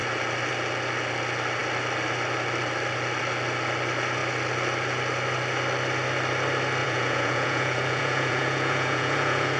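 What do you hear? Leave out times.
Motorcycle engine running steadily at cruising speed, heard from the moving bike itself.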